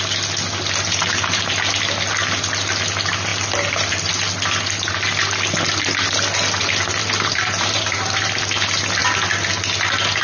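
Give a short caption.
Whole tilapia deep-frying in hot oil in a wok: a dense, steady sizzle full of fine crackles and pops, over a steady low hum.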